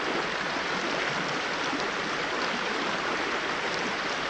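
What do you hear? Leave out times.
Steady rush of a small trout stream running over shallow rocky riffles.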